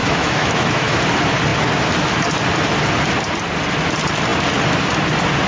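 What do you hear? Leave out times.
Heavy rain mixed with hail beating steadily on a window and its concrete sill: a dense, unbroken downpour with many small hits.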